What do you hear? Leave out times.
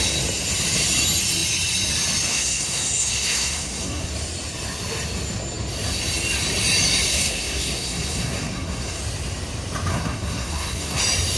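Freight train cars rolling past at close range: a steady rumble of wheels on rail.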